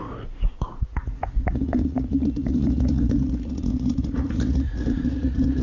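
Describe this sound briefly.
Wet mouth sounds made right up against a microphone: a run of sharp clicks and pops.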